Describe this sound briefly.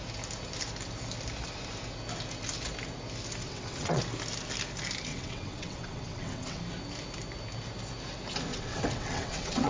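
Knife cutting raw liver on a plastic cutting board, with scattered knocks and taps of the blade against the board.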